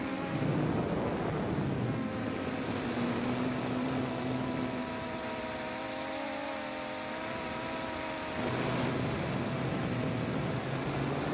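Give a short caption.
Multirotor drone's electric motors and propellers running, picked up close by the drone's own onboard camera.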